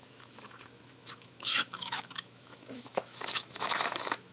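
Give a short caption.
A person chewing mouthfuls of soft blended ice pressed into small chunks.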